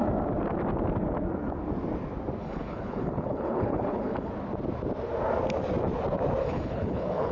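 F-16 Fighting Falcon's jet engine rumbling during a display pass, mixed with wind buffeting the microphone; the rumble swells a little late on.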